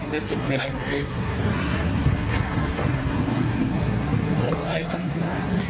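Street traffic: a steady low rumble of passing vehicles, with a man talking briefly near the start and again near the end.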